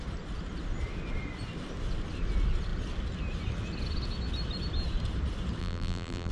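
Steady outdoor background noise with a low rumble, and faint birds chirping, including a short trill about four seconds in.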